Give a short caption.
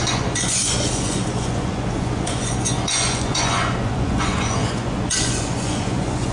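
Metal spatulas scraping and clanking on a hot teppanyaki griddle at irregular intervals, over a steady sizzle of okonomiyaki cooking on the iron plate.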